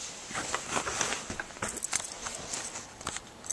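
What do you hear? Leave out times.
Close handling noise: a few light clicks early on.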